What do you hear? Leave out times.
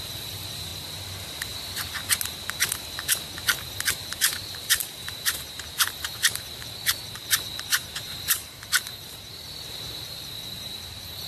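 Steel striker scraped again and again down a hard ferrocerium rod: dozens of quick, sharp scrapes in bursts.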